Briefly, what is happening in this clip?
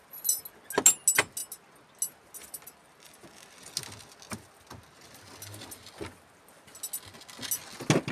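Metal clinking and rattling as an old iron door lock and latch bar are handled by hand.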